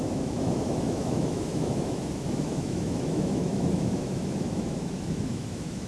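Distant thunder rumbling low and continuously, swelling and easing slowly, over a faint hiss of rain.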